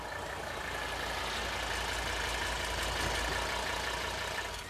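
A motor vehicle's engine running, with a low rumble that grows louder through the middle and dies away near the end.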